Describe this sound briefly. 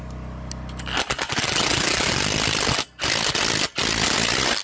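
Cordless impact driver hammering a bolt tight on a steel pipe clamp that holds a Unistrut channel to a 2-inch steel post: three rapid rattling runs with short breaks between them.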